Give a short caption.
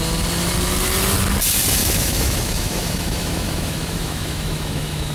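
Turbocharged Suzuki Hayabusa inline-four pulling hard, its note rising.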